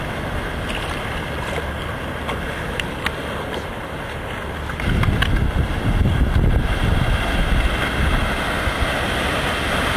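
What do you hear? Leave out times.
Boat motor running steadily on the sea, with wind gusting on the microphone in two longer stretches and waves washing.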